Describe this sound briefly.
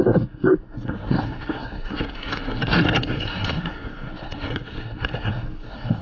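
Handling noise from a camera being moved and stowed: irregular rubbing, rustling and short knocks against gear on a paddleboard.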